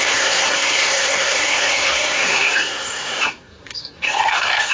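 Ryobi 18V brushless hammer drill in plain drill mode on its low speed setting, boring a 1 1/4-inch spade bit through a wooden board. The motor whines steadily under load, dips a little in pitch, then rises shortly before the drill stops at about three and a half seconds. A short second run of the drill follows about a second later.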